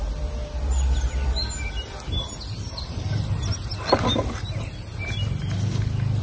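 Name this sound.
birds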